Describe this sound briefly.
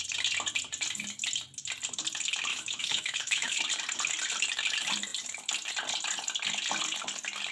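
Eggplant pieces, still wet from soaking in water, sizzling in hot oil in a wok: a loud, dense crackling hiss.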